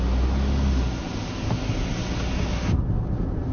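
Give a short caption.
Inside the cabin of a Land Rover Defender 90 crawling over a rough dirt trail.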